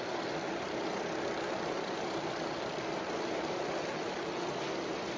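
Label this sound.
kart engine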